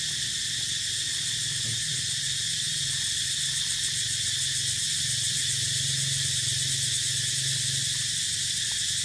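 A steady insect chorus with a fast, even pulsing, over a constant low hum.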